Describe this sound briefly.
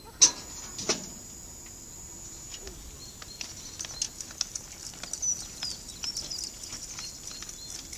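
Small birds chirping.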